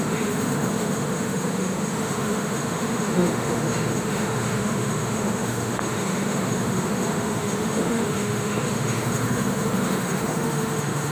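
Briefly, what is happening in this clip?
Honey bees buzzing at a hive entrance: a steady hum of many wings as foragers fly in and out. A few sharp clicks.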